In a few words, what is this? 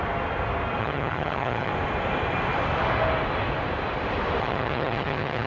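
jet airliner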